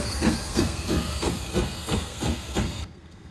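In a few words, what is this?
steam locomotive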